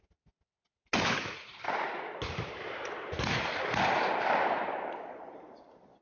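Several shotgun shots at clay targets in quick succession. The first loud one comes just over half a second in, and each shot has a long echoing tail that dies away near the end.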